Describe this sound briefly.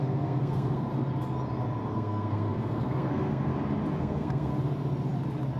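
Mercedes-Benz Citaro city bus heard from inside the passenger cabin while driving: a steady low engine and drivetrain hum with road noise.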